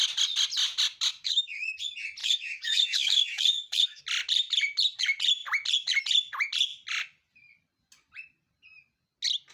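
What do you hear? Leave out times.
Javan myna singing loudly: a rapid, varied run of squawks, chirps and whistled notes full of mimicked phrases. It comes in two long dense bursts with scattered notes between them.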